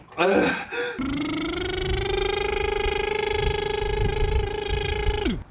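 A man's voice: a short grunt, then one long held vocal note of about four seconds that holds a steady pitch and drops away at the end.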